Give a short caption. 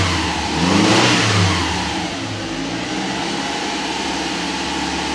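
2009 Subaru Outback's 2.5-litre flat-four petrol engine free-revving in Park, heard from inside the cabin.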